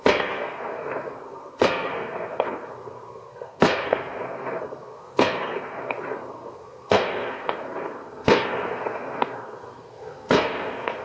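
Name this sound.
fireworks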